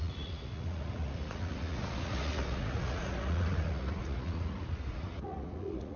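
Steady street traffic rumble and general city noise. About five seconds in it cuts to a quieter, steady indoor room tone.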